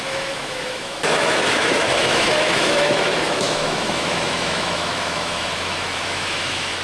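2019 Suzuki Jimny's 1.5-litre four-cylinder petrol engine running at low revs, with tyre noise, as it drives slowly off-road over grass and forest floor. The sound jumps louder about a second in, then fades gradually as the vehicle moves away.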